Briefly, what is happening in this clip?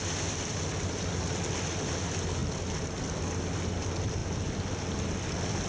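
Wind rushing over the microphone and water noise, with a steady low boat-engine hum underneath.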